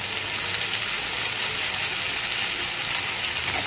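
Taro root pieces with onion and tomato sizzling steadily in oil in a frying pan.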